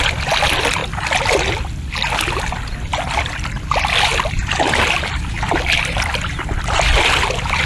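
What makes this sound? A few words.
wading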